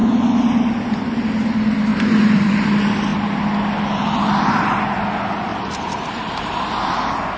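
Road traffic: motor vehicles passing on a nearby road, a steady engine hum under tyre noise that swells and fades as each one goes by, loudest a few seconds in and again near the end.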